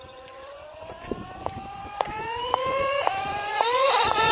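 Traxxas Revo 3.3 nitro RC monster truck's two-stroke glow engine running at high revs, its pitch rising and its sound growing louder as the truck speeds toward the camera.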